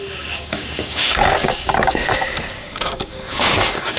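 A person sniffing through a runny nose, the loudest sniff near the end, amid light clicks of plastic toy-figure parts being handled.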